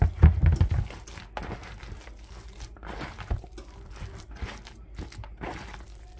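Hands squeezing and folding a moist ground-beef meatloaf mixture in a bowl: irregular wet squelching. The heaviest squelches and low thumps come about half a second in.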